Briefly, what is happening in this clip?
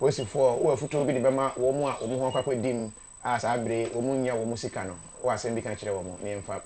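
A man speaking continuously, with a faint steady high-pitched whine behind his voice.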